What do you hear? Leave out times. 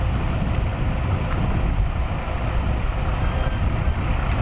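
Class 17 'Clayton' diesel locomotive D8568 running as it moves slowly along with its train of coaches, the engine a steady low drone.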